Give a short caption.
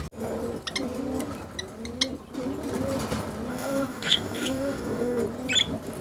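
Budgerigars chattering and warbling.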